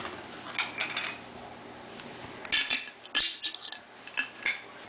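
A string of sharp clinks and knocks of a utensil and a dish on a wooden table, loudest right at the start and again in a cluster from about two and a half seconds in.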